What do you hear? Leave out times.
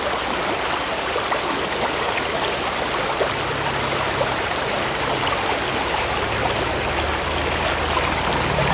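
Stream water running steadily.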